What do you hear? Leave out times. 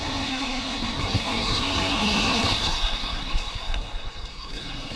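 Off-road enduro motorcycle engine being ridden, its revs rising and falling again and again over a steady rush of noise.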